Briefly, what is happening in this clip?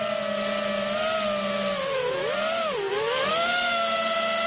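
Electric motors and propellers of a radio-controlled aircraft heard from on board, a high whine whose pitch dips and rises with the throttle.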